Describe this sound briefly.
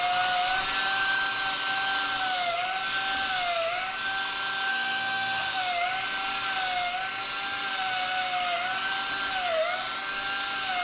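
Air-driven Dynafile belt file running as it dresses the edges of a cast bicycle frame lug, squaring them up before brazing. A steady, high whine with a hiss of abrasive on metal.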